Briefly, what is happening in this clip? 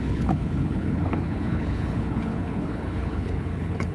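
Claas Jaguar 970 self-propelled forage harvester running under load as it chops maize, a steady machine drone with a constant whine over a deep hum.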